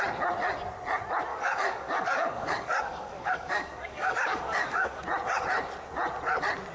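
Several dogs barking continuously, short barks coming about three a second and overlapping.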